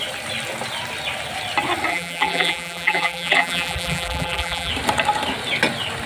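Sliced potatoes frying in oil in a steel karahi, sizzling, while a perforated steel skimmer stirs them. Over the second half the skimmer scrapes and clanks against the pan several times, the loudest knock about three and a half seconds in.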